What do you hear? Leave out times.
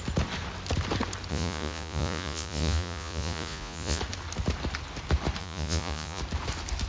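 Hoofbeats of a ridden horse cantering on sand arena footing, a steady run of dull thuds.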